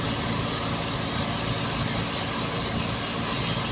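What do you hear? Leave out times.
SK-5 Niva combine harvester running under load while harvesting, its engine, threshing machinery and straw chopper making a steady mechanical din with a thin high whine on top. It grows steadily fainter as the combine moves away.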